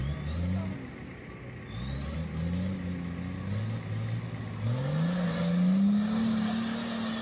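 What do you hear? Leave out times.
Nissan Patrol Y60's swapped-in V8 engine revving hard under load in mud, its pitch climbing and dropping again and again.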